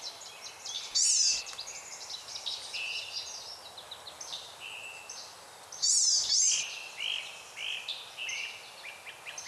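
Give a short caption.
Several wild birds singing and calling over one another, short whistled and sliding notes.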